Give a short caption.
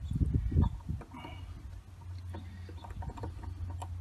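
Small metallic clicks and light rattles of hand tools and parts being handled at a truck's windshield wiper motor, over a steady low hum.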